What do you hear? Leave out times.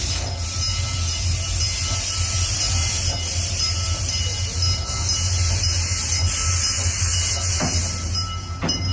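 Miniature steam locomotive rolling slowly onto a turntable.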